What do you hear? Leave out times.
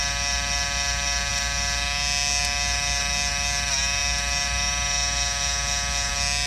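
Wahl Peanut electric trimmer buzzing steadily as its blades are pressed against machine embroidery to shave out the stitches.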